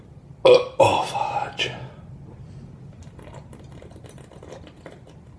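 A man burps loudly about half a second in, a sound lasting about a second. After it come only faint small sounds as he tips a glass bottle of malt liquor up to drink.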